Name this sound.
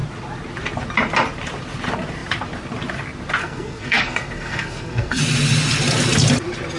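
tap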